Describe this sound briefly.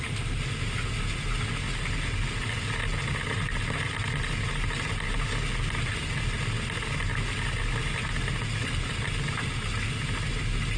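Steady rain falling, with a scatter of raindrops tapping on the camera.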